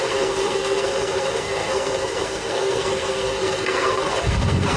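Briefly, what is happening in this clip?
A small motor hums steadily over a hiss.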